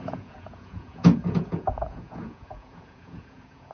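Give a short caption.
Small metal hand roller pressed and rolled over a foil-faced sound-deadening pad on a van's thin sheet-metal door panel, making quick knocks, rubs and panel thumps in three short spells.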